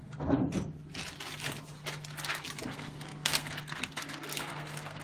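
Hands handling and plugging in a computer keyboard's cable: irregular rustles, scrapes and small clicks, over a steady low hum.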